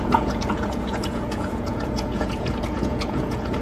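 Golden retriever puppy eating soft, wet homemade dog food from a stainless steel bowl: irregular wet chewing and smacking with many small clicks, two louder clicks near the start.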